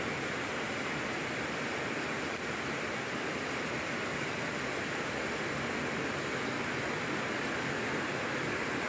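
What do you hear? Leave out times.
Heavy rain pouring down steadily, a dense even hiss that holds without letup.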